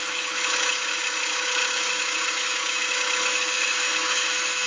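Hafco AL250G metal lathe running with a steady whine while abrasive cloth is held against the spinning steel part, giving a continuous rubbing hiss as the Morse taper is polished.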